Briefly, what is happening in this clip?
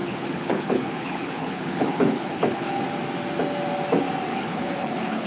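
Kaohsiung MRT Red Line train heard from inside the car, running and slowing into a station.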